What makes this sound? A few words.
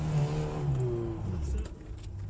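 car engine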